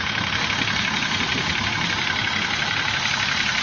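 Farm tractor engine running steadily at low speed, a continuous low chugging rumble. A fast, even ticking sits above it.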